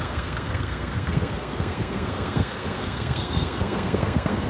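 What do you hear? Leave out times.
Irregular low rumble of wind buffeting a phone microphone carried by someone walking with a crowd.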